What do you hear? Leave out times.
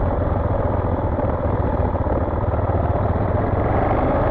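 Suzuki DR-Z400's single-cylinder four-stroke engine running steadily as the bike rides along a dirt track, mixed with rushing noise on the microphone.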